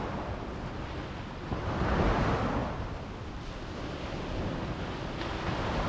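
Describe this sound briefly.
Ocean surf washing over a flat lava-rock shelf at the shore.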